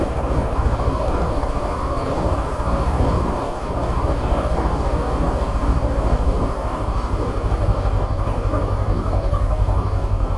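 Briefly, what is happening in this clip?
Motorcycle engine running steadily as the bike rides along at low speed.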